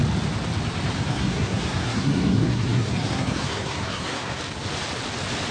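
Heavy rain in a windstorm: a loud, steady hiss of downpour on the road, with low rumbling through about the first half.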